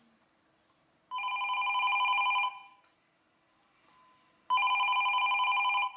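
A telephone ringing twice. Each ring is a fast, warbling trill about a second and a half long, and the two rings are about two seconds apart.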